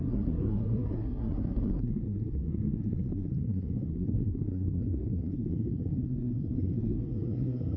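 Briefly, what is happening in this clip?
Ka-52 attack helicopter's coaxial rotors and twin turboshaft engines running in flight, a loud, steady drone with a fine rapid pulsing, heard close up from on board.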